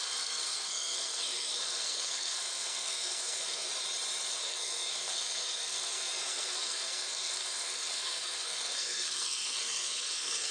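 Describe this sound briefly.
Brazing torch flame hissing steadily on a copper joint as a silver-solder rod is fed in, silver-soldering a refrigerant line onto an air-conditioner A-coil.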